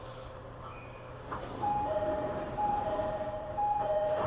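Door chime of an E501-series electric train standing at a station: a two-note high-then-low chime sounds three times, over the car's steady low hum. A thump near the end marks the doors shutting.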